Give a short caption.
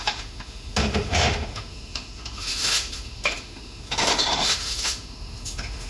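Plates, bowls and cutlery clinking and clattering in irregular knocks as dishes are taken from a metal dish rack and handled on the counter.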